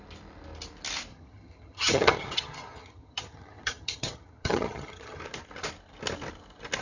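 Beyblade spinning tops whirring and scraping in a clear plastic stadium. About two seconds in a second top is launched with a brief burst of noise, and from then on the two tops collide in a quick run of sharp clicks and knocks.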